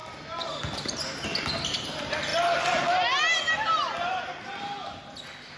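Basketball bouncing on a gym court with sharp, scattered knocks, and voices calling out across the hall.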